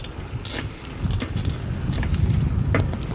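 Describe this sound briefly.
Street cruiser bicycle being ridden on pavement: a steady low rumble from the ride, with frequent light rattles and clicks from the bike's chain and parts.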